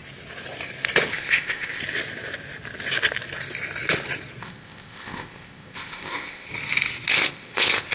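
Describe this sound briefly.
Tomatillo plants being picked by hand: leaves, stems and papery husks rustle and crinkle, with scattered sharp snaps as fruits and stems are pulled. There are irregular bursts of handling.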